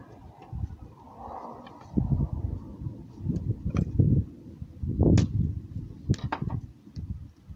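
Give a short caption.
Knife cutting a fish into pieces on a board: irregular knocks and dull thuds, with a few sharp clicks.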